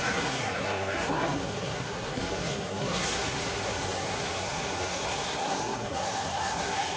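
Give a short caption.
Freight train of autorack cars rolling past close by: a steady rumble and clatter of wheels on the rails.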